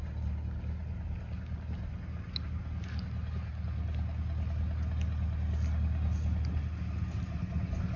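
BMW E39 540i's 4.4-litre V8 with hollowed-out catalytic converters, its exhaust giving a steady low drone that grows gradually louder.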